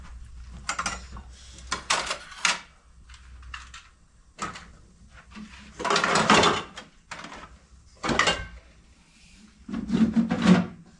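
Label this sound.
pots and pans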